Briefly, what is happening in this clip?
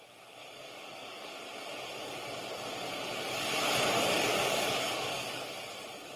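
Ocean-waves sleep-sound recording played from an Amazon Alexa smart speaker.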